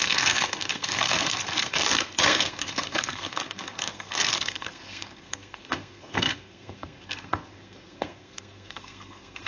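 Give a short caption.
Plastic bread bag crinkling as it is handled and opened and slices of bread are pulled out.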